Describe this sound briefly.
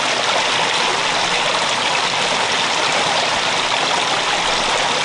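Small shallow forest stream running over rocks, a steady rush of water.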